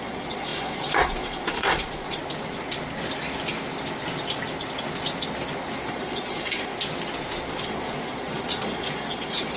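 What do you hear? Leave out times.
Cut pieces of raw swimming crab being tossed by hand in a stainless steel bowl.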